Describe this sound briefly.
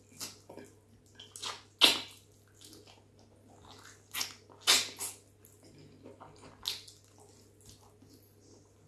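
Close-miked wet mouth sounds of eating chicken by hand: chewing, lip smacks and sucking the sauce off the fingers, in irregular sharp smacks with quiet gaps between.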